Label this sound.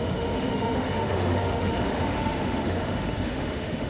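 freight train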